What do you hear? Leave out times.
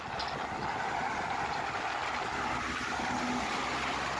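Farm tractor engine running close alongside, over steady wind and road rush.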